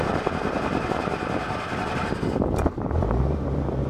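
Kohler 10 kW generator's water-cooled Ford four-cylinder engine cold-started: the starter cranks it for nearly three seconds, then it catches and runs steadily at a low pitch.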